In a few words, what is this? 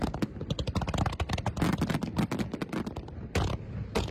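fireworks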